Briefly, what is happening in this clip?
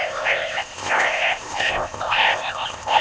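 Pack of beagle hounds baying and barking on a rabbit's scent trail, many voices overlapping.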